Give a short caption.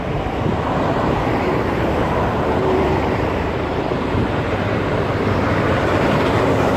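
City street traffic: vehicles passing.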